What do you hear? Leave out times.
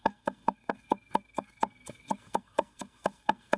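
Cleaver chopping garlic cloves on a thick round wooden chopping block.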